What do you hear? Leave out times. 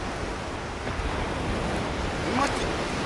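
Sea surf washing over shallow tidal flats, a steady rushing noise mixed with wind on the microphone.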